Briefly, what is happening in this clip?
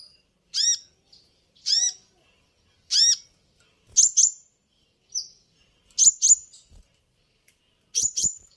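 Van Hasselt's sunbird (kolibri ninja) calling.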